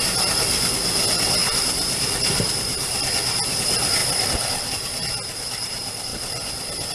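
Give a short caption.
Indian Railways passenger train running, heard from on board.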